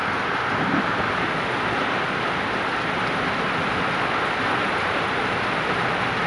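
Heavy rain pouring steadily onto a waterlogged street, a constant hiss of downpour splashing on standing water.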